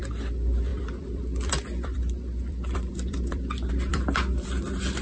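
Paper banknotes and a clear plastic cash envelope being handled: soft rustling with scattered light ticks as bills are slid into the envelope.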